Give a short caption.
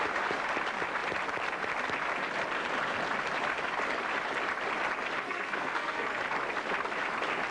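Large audience applauding.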